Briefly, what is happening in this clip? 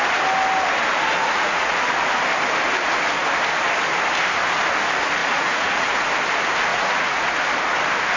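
Sustained applause from an audience: steady, dense clapping that keeps up without a break.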